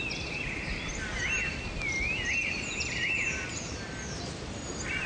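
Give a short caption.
Songbirds chirping and calling throughout in many short rising and falling notes, over a faint steady background noise.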